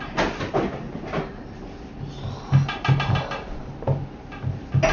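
Pizza dough being pressed and patted by hand and worked with a wooden rolling pin on a floured glass tabletop: a few soft, scattered knocks and pats.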